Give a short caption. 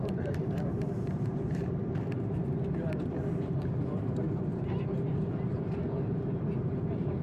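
Steady cabin drone of an Airbus A330-200 taxiing, heard from a window seat: engines at low power and cabin air, with a constant hum at one pitch and no spool-up. Faint passenger voices sit under the drone.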